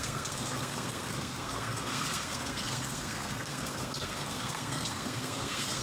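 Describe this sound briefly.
Rain falling in a steady hiss, with scattered drips and light clicks.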